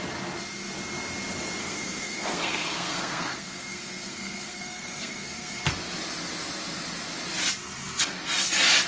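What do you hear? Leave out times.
Kerstar KV/10 commercial tub vacuum running with a steady whine and a thin whistle, its floor tool swishing over a thick shaggy carpet in repeated strokes.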